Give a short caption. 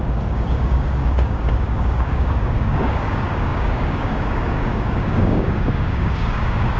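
Steady road and traffic rumble from a car driving through city streets.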